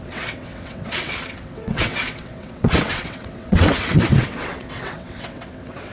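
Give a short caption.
Trampoline being bounced on.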